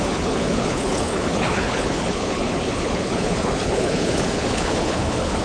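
Steady rushing noise of the Hocking River's current, running high.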